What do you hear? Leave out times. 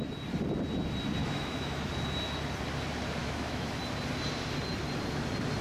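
Royal Navy Type 23 frigate passing close by: a steady low machinery rumble with a thin high whine that edges up in pitch late on.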